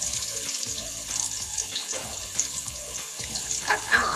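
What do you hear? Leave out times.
Chopped garlic.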